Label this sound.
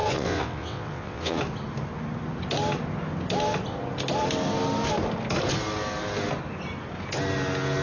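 power window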